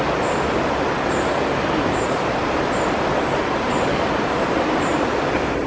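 Steady outdoor background noise with a faint high chirp repeating about once a second.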